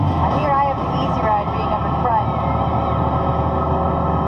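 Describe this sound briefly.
Indistinct talking over a steady low engine drone.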